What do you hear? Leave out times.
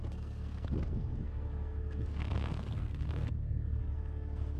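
A machine running with a steady low hum, with irregular scraping and crunching noises over it.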